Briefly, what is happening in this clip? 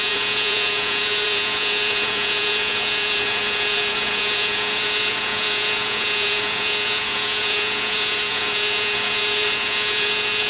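Dremel flex-shaft tool post grinder spinning an abrasive stone inside the bore of a lathe-mounted ER32 collet chuck, grinding the bore: a steady whine with a continuous grinding hiss that does not change.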